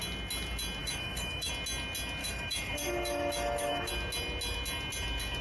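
A train horn sounds one chord of several notes for about a second, midway through, over a steady low rumble.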